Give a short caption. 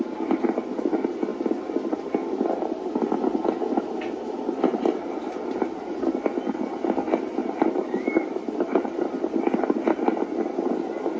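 Many distant fireworks and firecrackers going off at once, a continuous dense crackling and popping.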